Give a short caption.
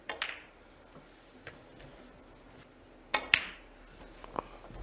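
Snooker balls clicking as shots are played.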